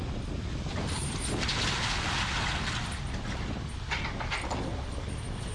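A load of fish tipped out of a perforated plastic basket onto crushed ice, rushing and clattering for about a second and a half, with a couple of sharp knocks of the basket shortly after. A steady low rumble runs underneath.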